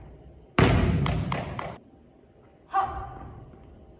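A volleyball lands on a hardwood gym floor about a second in with a loud thud that echoes in the hall, then bounces several more times, each bounce quicker and fainter. Another short sound follows near the end.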